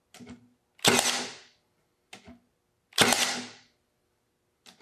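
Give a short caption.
Milwaukee M18 Fuel 18-gauge cordless brad nailer firing brads into hard, dry oak.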